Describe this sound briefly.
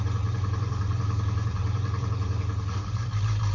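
1965 Pontiac GTO's V8 running at a steady idle just after a warm restart.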